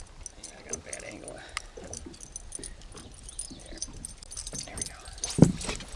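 Light metallic clinking and rattling, many small ticks in quick succession, as hooks and tools are worked to unhook a small musky at the boat's side. A single loud thump comes near the end.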